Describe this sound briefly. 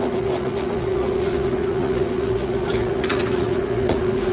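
Steady hum of shop equipment, several tones held throughout, with scattered knocks and clatters of cupboards and doors being opened and shut.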